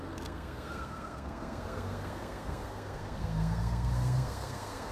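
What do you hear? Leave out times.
City street traffic: vehicles running past with a steady rumble.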